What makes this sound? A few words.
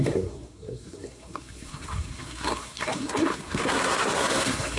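draining water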